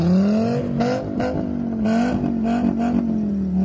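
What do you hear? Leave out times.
Engines of demolition-derby compact pickup trucks revving up and down again and again as they ram each other.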